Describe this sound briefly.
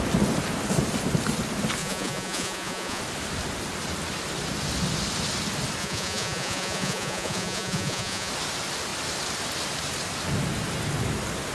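Steady rain falling, with several low rolls of thunder.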